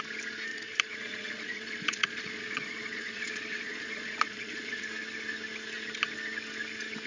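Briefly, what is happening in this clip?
Pyrography pen tip scratching and ticking in short, irregular strokes as it is drawn across pallet-wood boards, burning in a line, over a steady low hum.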